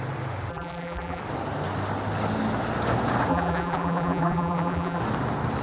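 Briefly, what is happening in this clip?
Traffic on rain-wet city streets: tyre hiss and running engines. The sound builds to a city bus passing close by.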